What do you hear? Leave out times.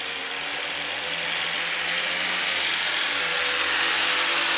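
Engine of a loaded truck-mounted forklift running as it drives closer, growing steadily louder.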